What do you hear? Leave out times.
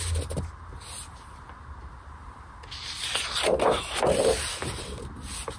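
Pages of a large hardcover art book turned by hand: two page turns, each a quick paper rustle and slide.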